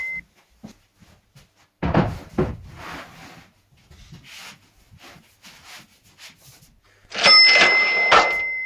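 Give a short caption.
Workshop handling noise: a thin walnut veneer roll rustling as it is handled, and MDF boards being moved on a workbench.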